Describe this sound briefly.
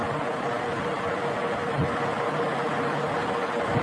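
A steady hum with one constant tone, as from an electric fan running.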